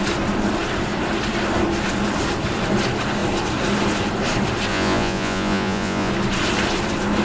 Soundscapes > Urban
NEG Micon power generating windmill turning
This is the sound produced by a NEG Micon power-generating windmill. The wind speed at the time of the recording on the Beaufort wind scale was 4Bft (moderate breeze, 20-28 km or 13-18miles) with gusts up to 6Bft (strong breeze, 38-49km or 25-31 miles). Field-recording.
energy, generating, NEG-Micon, power, renewable, source, wind, windmill